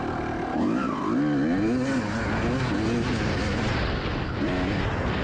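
Motocross bike engine heard from on board, revving up and falling back again and again as the rider accelerates and eases off along a dirt track.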